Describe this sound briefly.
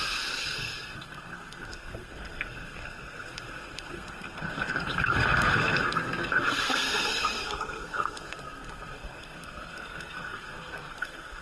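Scuba diver's regulator breathing underwater.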